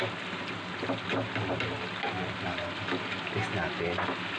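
Chicken and vegetables simmering in a frying pan, stirred with a wooden spatula that knocks against the pan several times, over a steady low hum.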